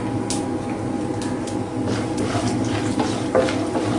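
Hot oil and ghee sizzling in a nonstick frying pan as chana dal, urad dal and peanuts fry, with a wooden spatula stirring and scraping through them in light scattered clicks. A short clink sounds right at the start.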